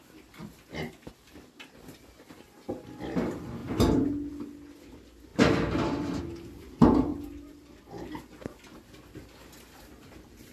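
Pigs calling at a suckling sow: three loud calls in the middle, about a second and a half apart, each starting sharply and fading away, with softer short grunts before and after.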